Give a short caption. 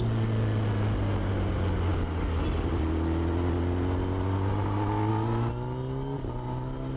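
Kawasaki ZX-10R's inline-four engine through an Akrapovic full-system exhaust, running at steady mid revs.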